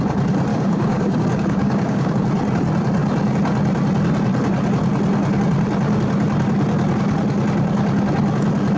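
Engine of a river motorboat running steadily underway: a continuous low drone that does not change.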